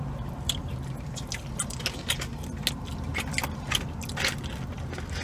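Close-up chewing and lip-smacking as rib meat is eaten, a scatter of irregular short wet clicks over a low steady hum.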